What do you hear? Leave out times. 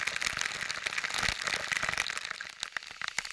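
A fifty-foot waterfall pouring onto rocks: a steady rush of falling water with a crackling spatter of drops.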